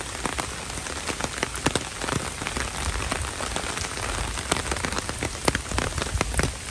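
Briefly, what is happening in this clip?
Heavy rain falling steadily, with a dense run of sharp drop impacts close by.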